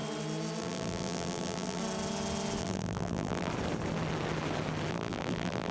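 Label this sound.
drone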